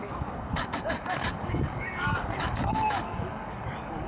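Field sound at a rugby match: distant shouting voices from players and spectators, with two quick runs of sharp taps, one about a second in and one near the end.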